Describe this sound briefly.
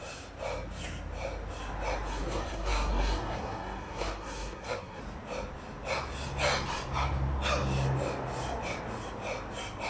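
A man's hard, rhythmic breathing while snatching a 32 kg kettlebell.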